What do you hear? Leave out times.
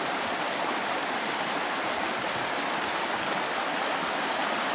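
Rapids of a rain-swollen mountain river rushing over stones: a steady, loud hiss of white water.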